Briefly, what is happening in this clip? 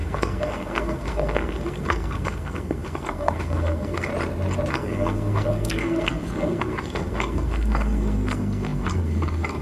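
Close-miked chewing and biting of a bread-roll sandwich with chicken sausage and green pepper: steady wet mouth sounds and clicks, with a few sharper crunchy bites now and then.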